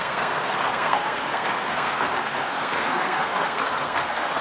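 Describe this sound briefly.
A steady hiss.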